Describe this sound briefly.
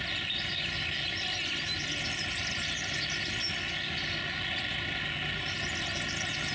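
An LE 5100 kW (class 060-EA) electric locomotive hauling a freight train approaches from a distance.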